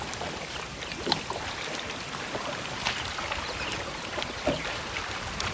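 Low wind rumble on the microphone and water against a boat, with a few light clicks and taps as a caught largemouth bass is handled.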